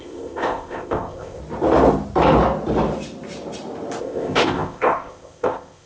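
A series of irregular knocks and thuds, about seven, the loudest around two seconds in, dying away near the end.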